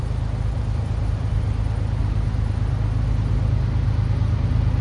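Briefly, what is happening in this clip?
Approaching diesel freight locomotive.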